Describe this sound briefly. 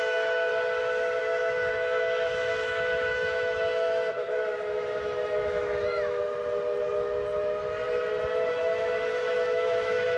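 Whistle of Tweetsie Railroad's steam locomotive No. 12, a narrow-gauge 4-6-0, sounding one long chord of several notes.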